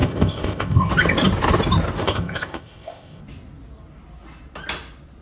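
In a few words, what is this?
handling noise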